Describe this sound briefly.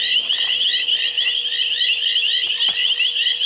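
A frog chorus at a waterhole at night: many frogs calling together in a dense, fast run of short high-pitched notes.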